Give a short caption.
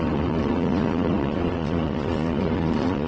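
Steady drone of a car driving at road speed, heard from inside the cabin: engine hum and tyre noise. The engine note shifts a few times as the speed changes.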